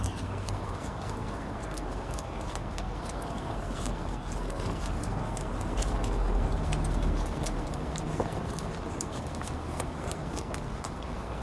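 Guinea pigs eating: faint, irregular small clicks and scuffles of nibbling and moving about, over a low steady hum.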